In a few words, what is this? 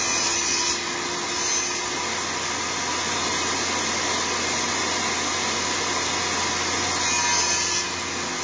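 table saw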